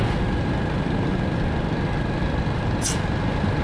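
Steady road traffic noise, with one short high hiss about three seconds in.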